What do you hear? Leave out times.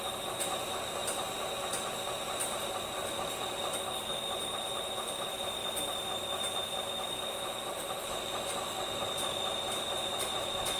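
Small shop hydraulic press running under load, a steady high whine over a lower hum, as it presses the shaft out of a crawler crane's track roller.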